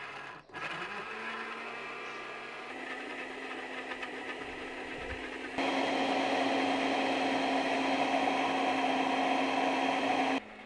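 Countertop glass-jar blender running, blending strawberries, ice cream and milk into a milkshake. Its steady hum gets much louder about five and a half seconds in and drops back to a lower level about a second before the end.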